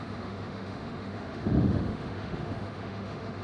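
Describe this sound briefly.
Engine idling steadily, a low even hum.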